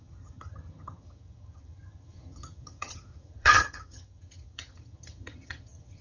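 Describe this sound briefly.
Toy plastic fruit and vegetables being cut with a plastic toy knife on a plastic cutting board: clicks and clacks of hard plastic, with several short rasping rips as the halves, held together by hook-and-loop pads, are pulled apart.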